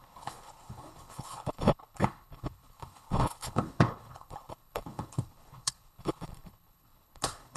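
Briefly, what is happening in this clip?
Hands tearing and crinkling packaging while opening a sealed box of trading cards, in scattered rustles, with a few sharper knocks of cardboard boxes being handled and set down.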